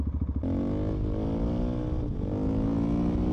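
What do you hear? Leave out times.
Single-cylinder dual-sport motorcycle engine ticking over with an even beat.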